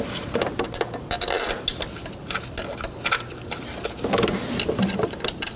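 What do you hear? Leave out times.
Hand ratchet and socket clicking as the ignition coil pack's mounting bolts are run in, with scattered light taps and knocks of tools and parts.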